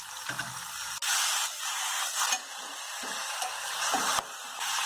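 Camel liver and sliced onions sizzling in hot oil in a metal pot while being stirred with a spoon; the sizzle gets louder about a second in.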